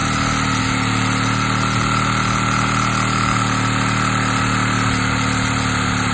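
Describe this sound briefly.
LEGO vacuum engine running on suction from a household vacuum cleaner.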